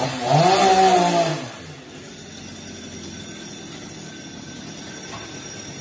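Stihl MS 250 two-stroke chainsaw revved once, its pitch rising and then falling over about a second, then dropping back to a quieter steady idle for the rest.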